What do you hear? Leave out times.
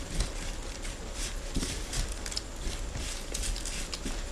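Dry puffed rice (muri) crackling and rustling as hands scoop and mix it with ghugni on the plates, together with crunchy chewing of mouthfuls; a dense run of irregular small crisp clicks.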